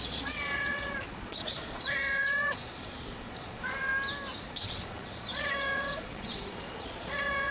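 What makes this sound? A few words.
cat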